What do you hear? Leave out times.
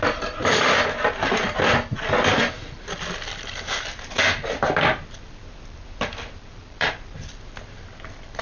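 Packing tape being torn from a cardboard mailing tube.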